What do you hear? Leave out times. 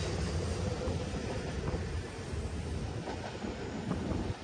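Empty intermodal well cars of a BNSF freight train rolling past, a steady rumble of steel wheels on rail.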